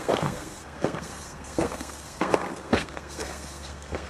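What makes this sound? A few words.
footsteps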